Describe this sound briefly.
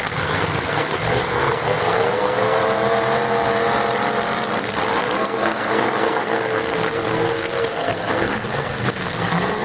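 Several demolition-derby pickup trucks' engines revving up and down over one another as the trucks manoeuvre and ram each other in the arena.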